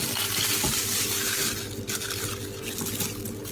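Soft, wet handling and eating sounds of spicy braised abalone in the shell, picked up with a plastic-gloved hand and bitten, over a faint steady hum.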